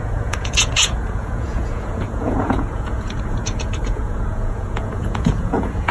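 Tabby cat chirping and chattering at a bug she cannot catch: short high-pitched chirps, a pair about half a second in and more near the end, with fainter ones between. A single short knock about three-quarters through.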